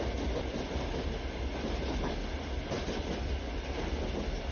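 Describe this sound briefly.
Model train tank wagons rolling along plastic track with a steady rumble and clatter.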